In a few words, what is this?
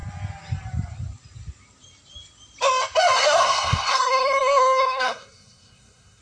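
rooster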